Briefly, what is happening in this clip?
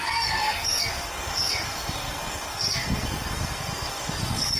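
Wild birds calling in the background: many short high chirps and quick falling whistles.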